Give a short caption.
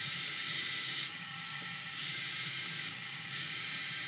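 Benchtop mini mill running with a steady high motor whine while a 1 5/8-inch Forstner bit bores through a butcher-block wood blank, the sound dipping briefly a few times.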